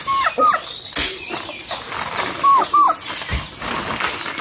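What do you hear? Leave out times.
Chickens clucking, short falling calls in pairs, again and again.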